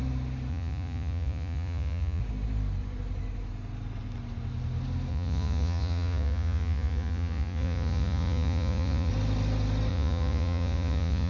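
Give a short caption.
Maruti Gypsy's engine heard from inside the cab while crawling along a muddy off-road track. The engine note rises and falls through the gears.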